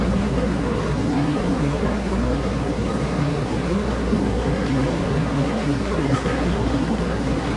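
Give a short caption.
Steady low hum of room tone.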